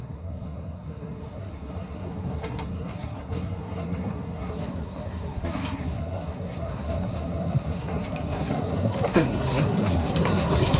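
Narrow-gauge steam locomotive and its train approaching and passing close by, growing steadily louder, with the wheels clicking over the rail joints and points a few times.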